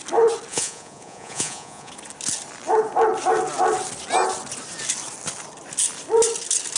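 Dog barking in short single barks: one about half a second in, a quick run of four or five about three seconds in, and another near six and a half seconds.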